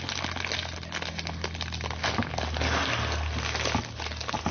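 Small clear plastic bag crinkling as fingers pick and pull at it, trying to tear it open, with irregular crackles throughout. A steady low hum runs underneath.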